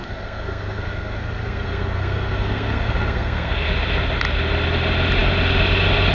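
BMW adventure motorcycle engine running under way on a dirt forest road, growing louder over the second half as the bike picks up speed. A single sharp click about four and a half seconds in.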